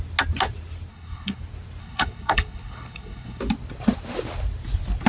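Scattered sharp clicks and taps of plastic buttons and a plug being handled on a portable power station, about six separate clicks with short gaps between them.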